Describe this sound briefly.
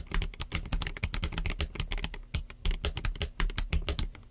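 Typing on a MintCaps YQ84 75% mechanical keyboard with Leobog Graywood V3 switches and MSA double-shot ABS keycaps: a quick, dense run of keystrokes with a few short pauses.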